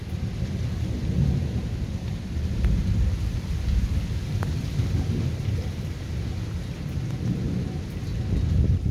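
Thunder rumbling in a long, rolling peal that swells and fades several times, loudest around three and nine seconds in, following a nearby lightning flash.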